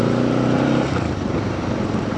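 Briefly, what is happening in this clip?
Motorcycle engine pulling away and accelerating through the gears: its pitch climbs and drops back at each of several shifts.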